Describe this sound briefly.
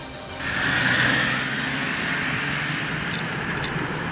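SUV engine running under way with tyre and road noise heard from inside the cabin on a dirt track.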